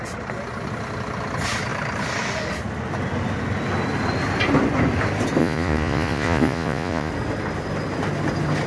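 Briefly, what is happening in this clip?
Diesel engine of a Mercedes-Benz truck running as it creeps past at low speed.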